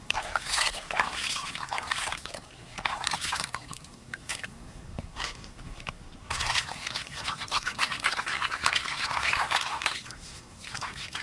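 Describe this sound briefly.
Hands splashing and swishing in shallow river water while rinsing leafy greens and scrubbing a wooden chopping board, the water trickling and sloshing in irregular bursts with short lulls between.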